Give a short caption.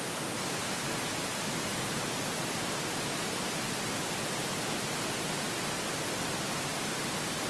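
Pink-noise test signal from a DTS-HD 5.1 speaker-assignment test: a steady, even hiss with no deep bass.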